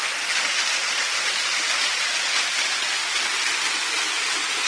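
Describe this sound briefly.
Waterfall rushing steadily, a constant even hiss of falling water.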